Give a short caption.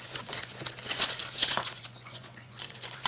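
Handling noise from a hand rubbing and brushing against the camera close to its microphone.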